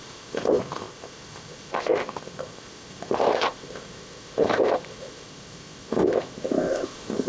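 A person gulping down a glass of drink in one go, close to the microphone: about five or six separate swallows, a little over a second apart.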